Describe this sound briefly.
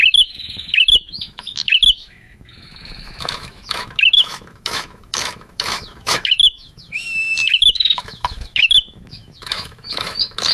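Caged prenjak merah (ashy tailorbird) calling agitatedly.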